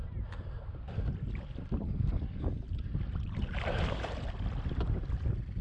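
Wind buffeting the microphone throughout, with a short burst of splashing about three and a half seconds in as a tiger muskie thrashes in the landing net at the side of the boat.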